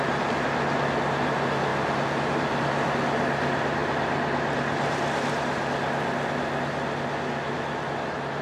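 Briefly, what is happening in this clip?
Fishing boat's engine running steadily with a low hum.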